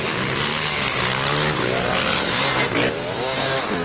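Motocross motorcycle engines revving hard, their pitch repeatedly rising and falling, beginning to drop away at the very end.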